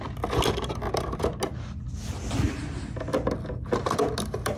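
Hard plastic parts of a Hess toy plane clicking and knocking as it is handled and opened, with a quick cluster of sharp clicks near the end.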